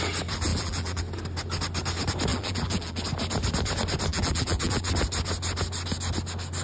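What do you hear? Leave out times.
Brown marker tip scrubbing on paper in quick back-and-forth colouring strokes: a steady, busy scratching and rubbing.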